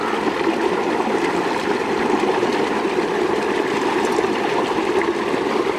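Steady rushing of running water, even and unbroken throughout.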